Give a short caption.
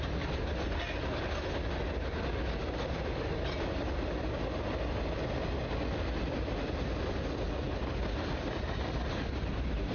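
Freight cars (covered hoppers, tank cars and boxcars) of a very long train rolling past at a good clip: a steady rumble and clatter of steel wheels on the rails.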